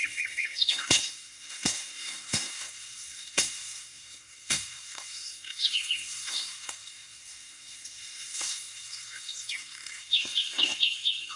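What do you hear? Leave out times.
Forest birds calling.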